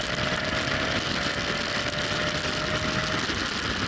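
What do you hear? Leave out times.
Motorcycle engine running under way, with steady wind and road noise on the bike-mounted microphone. The engine's pitch rises gently several times as the bike accelerates.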